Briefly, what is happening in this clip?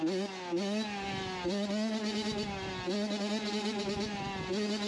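Dirt bike engine revving over and over.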